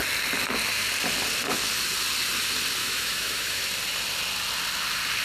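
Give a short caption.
A carbonated cola is poured from a can over ice cubes in a glass and fizzes steadily.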